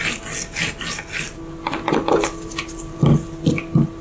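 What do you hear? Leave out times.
Gloved hands pressing crumbly cookie dough together and rolling it into a log on a silicone baking mat: soft, irregular rubbing and rustling of gloves and dough, with a few dull thumps as the dough is pressed down on the mat.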